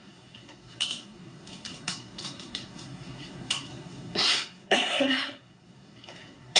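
A woman vomiting into a toilet bowl: scattered small sharp clicks, then loud retches about four and four and a half seconds in, and another near the end.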